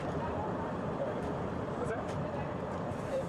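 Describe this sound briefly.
Steady street traffic noise, with distant, indistinct voices talking over it.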